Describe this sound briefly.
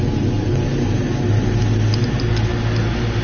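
A steady low machine hum, like a fan or motor running, with a few faint ticks over it.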